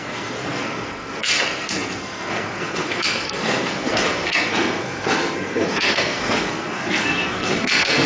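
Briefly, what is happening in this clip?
Scattered sharp clicks and knocks at uneven intervals, a dozen or more, a few of them louder than the rest.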